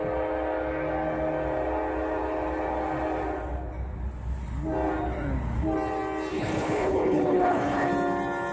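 Diesel freight locomotive's multi-chime air horn sounding a chord for a road crossing: a long blast, a short blast about five seconds in, then another long blast.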